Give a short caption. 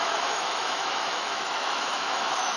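Steady jet-turbine roar with a high whine that shifts in pitch a few times, from the parked Lockheed C-5B Galaxy.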